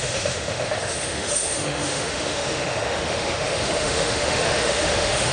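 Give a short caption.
Norfolk Southern double-stack intermodal train passing close at track speed: a steady rumble and rattle of steel wheels on rail and the container cars going by.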